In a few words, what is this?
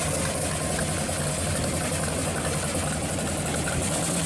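car engine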